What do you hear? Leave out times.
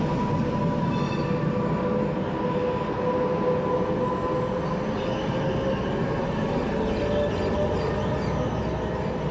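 City trams rolling past close by on street track: a steady rumble of wheels on rails with a sustained whine that drifts slightly in pitch, as one tram follows another past.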